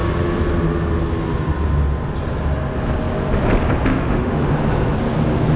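City road traffic: vehicle engines humming nearby over a steady low rumble of wind noise on a bicycle-mounted microphone.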